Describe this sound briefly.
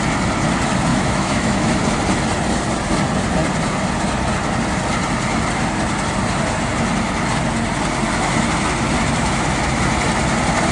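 Tractor diesel engine running steadily, driving a tractor-mounted reaper.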